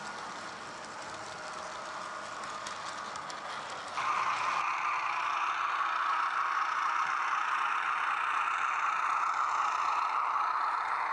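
Model railway running sounds, ending in a DCC sound decoder in a model Class 37 diesel locomotive playing its engine sound through a small onboard speaker as it hauls loaded hopper wagons. The engine sound starts suddenly about four seconds in, louder and steady, with a thin, tinny tone. Before it, a model passenger train runs past more quietly.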